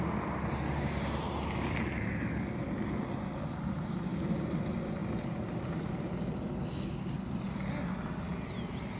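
Electric RC plane (Nanoplanes Baby Shark on a 4S battery) flying, its brushless motor and propeller giving a thin, steady high whine. The whine drops in pitch about seven and a half seconds in and falls again a second later as the throttle comes back.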